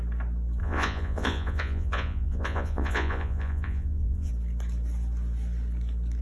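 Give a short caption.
A deck of tarot cards being shuffled by hand.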